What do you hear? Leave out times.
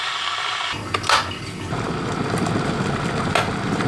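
Glass electric kettle boiling.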